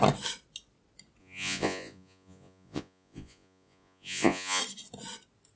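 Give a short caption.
Kitchen knife slicing small strawberries on a wooden cutting board.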